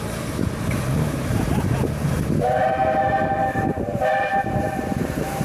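Steam tank locomotive's whistle sounding one long blast, starting about two and a half seconds in and lasting about three seconds with a brief dip midway, as the engine runs past the platform.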